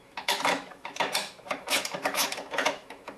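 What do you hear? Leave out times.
Hand tools working the 13 mm mounting bolts and nuts of a washing machine motor.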